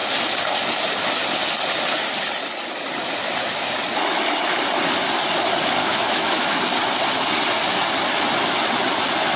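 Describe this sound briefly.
Shallow rocky mountain stream rushing steadily over stones and small rapids.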